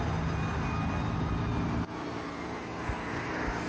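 Road traffic going by: a vehicle's engine rumble that cuts off abruptly about two seconds in, followed by lighter traffic noise with a few short low thumps.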